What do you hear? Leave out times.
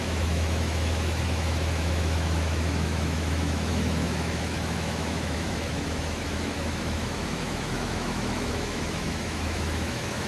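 PDQ LaserWash 4000 touchless car wash running.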